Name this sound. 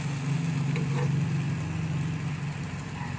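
hum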